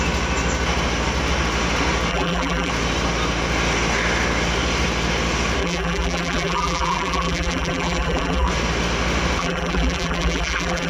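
Steady background hiss with a faint low hum, unchanging throughout, and a short faint tone about seven seconds in.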